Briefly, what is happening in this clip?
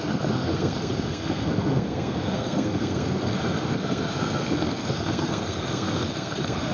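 Wind rushing over the microphone of a moving bicycle, a steady low buffeting noise.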